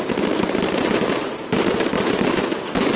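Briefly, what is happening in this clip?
Long strings of firecrackers going off in a fast, continuous crackle, with a few brief breaks between strings.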